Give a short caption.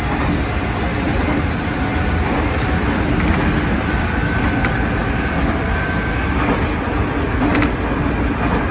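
Nankai Koya Line electric train running on the rails, heard from just behind the driver's cab.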